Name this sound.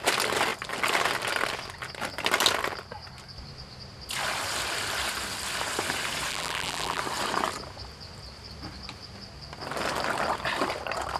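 snail shells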